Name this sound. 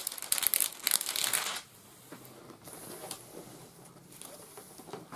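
plastic film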